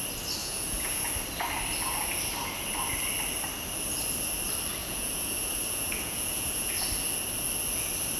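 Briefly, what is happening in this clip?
Forest ambience.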